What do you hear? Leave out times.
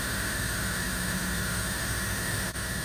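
Homemade 2x72 belt grinder running with a steady motor hum.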